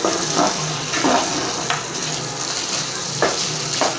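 Spatula stirring and scraping thick bread halwa around a non-stick frying pan, in irregular strokes over a steady low sizzle. The halwa is cooked down to the stage where the ghee separates out and it no longer sticks to the pan.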